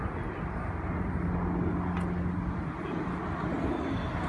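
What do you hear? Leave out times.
Steady outdoor rumble of motor traffic.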